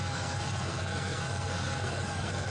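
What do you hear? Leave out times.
Diesel locomotive engine running steadily with a low rumble.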